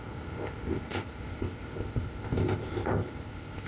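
Light, scattered clicks of 18650 lithium-ion cells knocking against each other as they are handled, about one a second, with the loudest small cluster about three seconds in, over a faint steady hum.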